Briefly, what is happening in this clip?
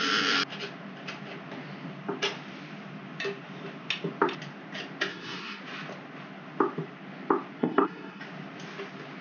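Scattered metallic clicks and taps as an oil can's spout is worked around the oil points of a 1921 Dalton B4 metal lathe.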